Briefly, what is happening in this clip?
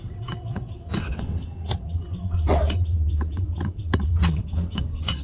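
Small metal spoon clinking and scraping against a miniature metal wok while stir-frying greens and egg.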